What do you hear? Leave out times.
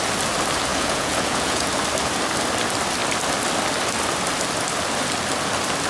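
Hard, steady rain falling on leafy plants, lawn and wooden boards, an even hiss with many small drop ticks through it.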